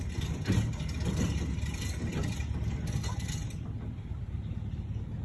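A small boat's motor running steadily as the boat moves through floodwater.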